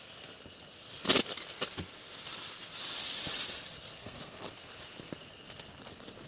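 Rustling and crinkling of a plastic bag and clothing being handled, loudest for about a second and a half in the middle, with a couple of sharp knocks shortly before it.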